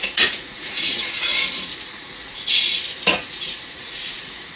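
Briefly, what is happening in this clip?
Moistened couscous grains rustling as they are handled and poured into the stainless steel steamer basket of a couscoussier.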